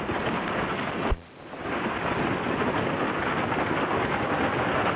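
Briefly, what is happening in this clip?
Aluminum boat pushing through thin broken ice: a steady crackling hiss of ice fragments breaking and scraping along the hull.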